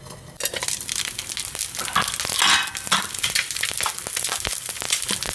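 Fried eggs popping and crackling in hot olive oil in a frying pan, many sharp, irregular pops starting about half a second in. The popping is the sign that the eggs are almost done.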